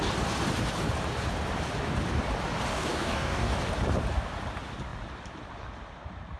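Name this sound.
train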